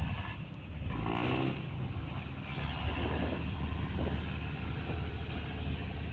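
Fishing boat engine running steadily with a low hum, and a brief shouted call about one and a half seconds in.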